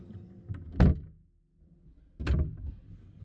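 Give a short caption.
Knocks and thumps of someone climbing into a car and settling a bag.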